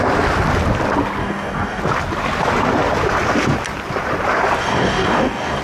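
Small waves lapping and slapping against a bass boat's hull, with wind on the microphone and one sharp click about three and a half seconds in.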